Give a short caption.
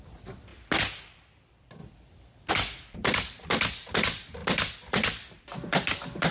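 Carpentry work on wood: a quick run of about a dozen sharp strikes, a short rasping burst of cutting noise.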